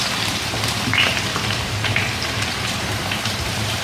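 Diced potatoes sizzling faintly in shallow oil in an uncovered frying pan as they crisp, with a few light clicks as a wooden spatula turns them.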